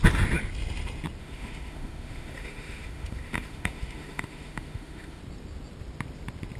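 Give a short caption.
River water lapping and splashing right at a camera held at the surface.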